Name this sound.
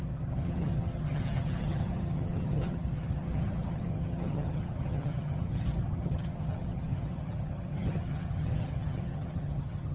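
boat engine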